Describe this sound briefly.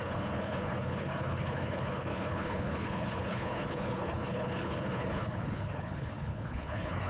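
International MaxxForce DT diesel engine of a digger derrick truck running steadily.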